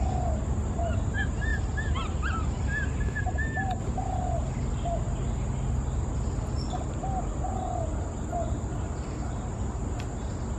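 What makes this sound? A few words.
bird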